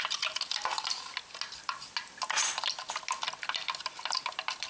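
A wooden stick stirring borax into warm water in a plastic measuring cup, making rapid, irregular clicks and scrapes against the cup's sides and bottom.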